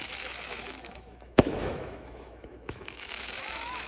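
Fireworks: rockets hissing as they climb, with one sharp bang about one and a half seconds in.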